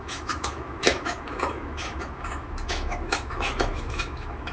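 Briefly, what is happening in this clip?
Scissors cutting a white cardboard packaging insert.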